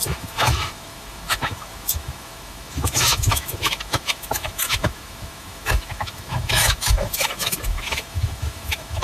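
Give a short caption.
Metal radio-removal keys clicking and scraping in the slots of an Audi A4 B6/B7's Navigation Plus head unit, and the plastic dash trim around it being pulled loose. An irregular run of sharp clicks and rattles.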